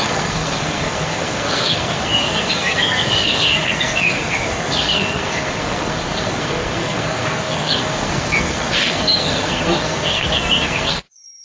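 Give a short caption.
Outdoor ambience full of small birds chirping and twittering, over a faint steady hum.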